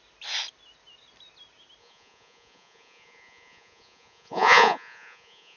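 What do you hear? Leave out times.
Agitated corvids calling harshly: a few single caws.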